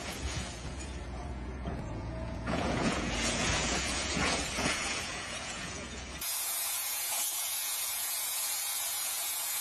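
Excavator tearing down a house: machine rumble under repeated cracking and crashing of breaking walls and falling debris. About two-thirds of the way through, the low rumble cuts off suddenly, leaving a steady hiss.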